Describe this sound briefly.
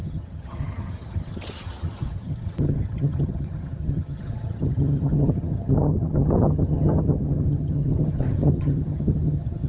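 Wind buffeting the microphone in uneven gusts, over sea water lapping below.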